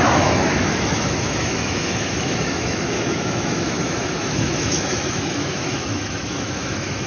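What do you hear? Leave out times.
Freight trains rolling past on the tracks, a steady rumble and rattle of wagons on the rails.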